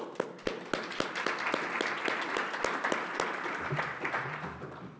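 Conference audience applauding, with a few sharp close claps standing out over the clapping of the room; the applause dies away about four and a half seconds in.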